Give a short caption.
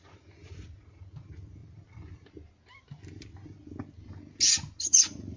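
Mother cat purring softly while giving birth to her kittens.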